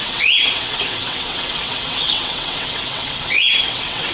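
Two short slurps of hot broth sipped from a ladle, about three seconds apart, over the faint steady sizzle of a paella pan simmering.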